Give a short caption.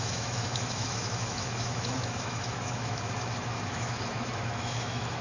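Butter and steak juices sizzling steadily in a cast-iron skillet, over a low steady hum.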